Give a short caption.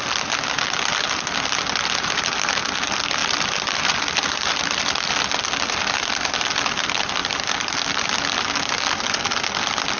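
Steady rain falling close to the microphone, a dense crackling hiss, with a faint low steady hum beneath it.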